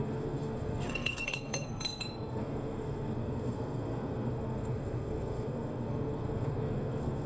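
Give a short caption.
Metal clinking in three short bursts, each with a brief ringing note, as the steel hooks and ratchet buckles of cargo lashing straps knock together while the straps are rolled up. A steady low engine hum runs underneath.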